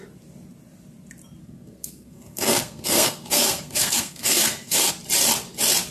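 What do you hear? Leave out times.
Cauliflower being grated on a flat metal hand grater on a wooden board.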